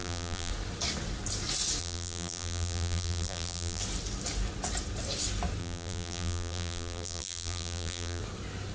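Plastic spatula stirring and scraping raw glutinous rice, carrots and bell pepper around a metal frying pan, in irregular strokes over a faint sizzle from the pan. The scrapes come louder about one and a half seconds in and again near the end.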